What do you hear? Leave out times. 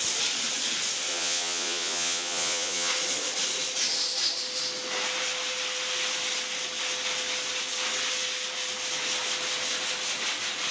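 Hose-type dog grooming blower dryer blasting air onto a wet dog's coat: a loud, steady rush of air with a faint steady tone underneath.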